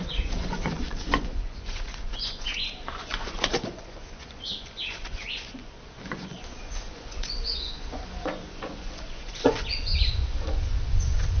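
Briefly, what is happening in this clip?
Birds chirping over a low rumble.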